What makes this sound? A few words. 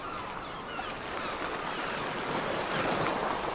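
ocean waves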